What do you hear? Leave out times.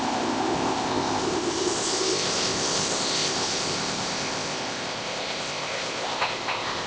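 Hanshin electric train running at the platform.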